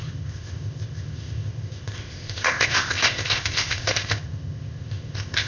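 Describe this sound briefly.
A deck of divination cards being handled and shuffled by hand.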